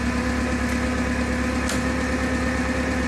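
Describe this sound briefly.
Nissan H20 four-cylinder propane engine of a TCM FG20 forklift idling steadily.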